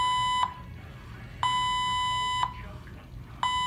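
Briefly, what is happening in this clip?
IV infusion pump sounding its alarm.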